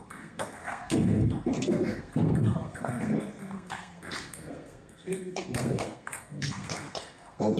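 People talking, with many short sharp clicks of table tennis balls striking bats and tables.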